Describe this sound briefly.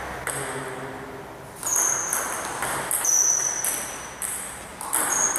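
Table tennis rallies: the ball clicking off the bats and bouncing on the Joola table in a quick, irregular run of sharp pings.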